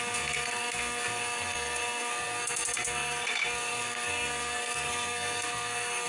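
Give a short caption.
KitchenAid stand mixer running steadily while beating the cream cheese and heavy cream filling.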